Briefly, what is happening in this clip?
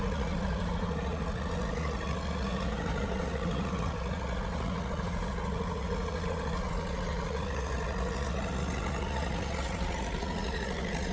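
A 1950s Allis-Chalmers crawler dozer's engine running steadily under load as it skids a big red oak log, with the log dragging over leaves and dirt.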